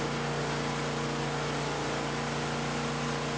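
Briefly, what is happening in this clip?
Gasoline engine of a pressure washer running steadily.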